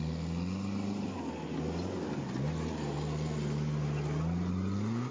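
Mahindra jeep's diesel engine revving hard under load as it climbs a steep mud slope. The revs rise, dip about one and a half seconds in, climb steadily again, and drop near the end.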